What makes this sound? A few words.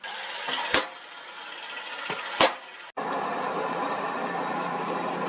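blacksmith hammer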